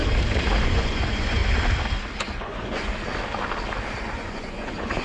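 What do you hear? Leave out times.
Wind rushing over a GoPro action camera's microphone during a fast mountain bike descent, mixed with the tyres crunching on a dry dirt trail and the bike rattling over bumps, heard as many quick knocks.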